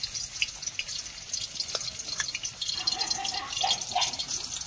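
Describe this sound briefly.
Rohu fish pieces frying in hot oil in a metal karahi, a steady sizzling and crackling with fine spitting pops.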